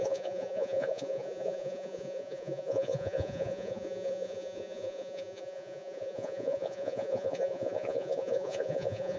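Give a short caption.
Underwater sound of a scuba diver breathing through a regulator.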